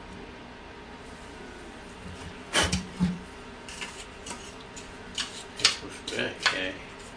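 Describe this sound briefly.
Scattered clicks and knocks of hard plastic being handled and set down on a desk: 3D-printed model trees and a snap-off utility knife.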